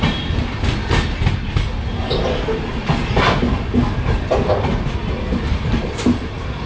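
Passenger train running on the rails: a steady low rumble with irregular clacks and knocks from the wheels.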